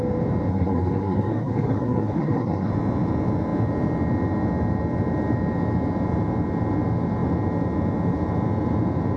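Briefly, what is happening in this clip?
Airbus A321-200's jet engines at takeoff thrust, heard from inside the cabin over the wing.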